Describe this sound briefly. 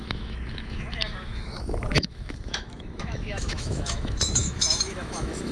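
Handling noise from a GoPro camera held in the hand: fingers rubbing and knocking right on the camera body, giving many short knocks and scrapes over a steady low rumble.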